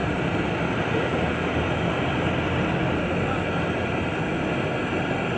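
Flame of a handheld gas torch hissing steadily while brazing a copper suction pipe at a refrigerator compressor.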